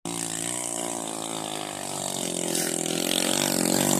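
Dirt bike engine pulling uphill under throttle, its pitch wavering a little as the rider works the throttle, getting louder as the bike comes closer.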